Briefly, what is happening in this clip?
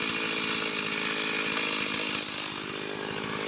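Two-stroke chainsaw running at high revs, cutting wood.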